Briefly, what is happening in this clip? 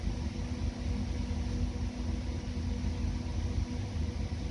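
Twin-turbocharged SMX ProMod V8 running at low revs on an engine dyno, a steady loud rumble.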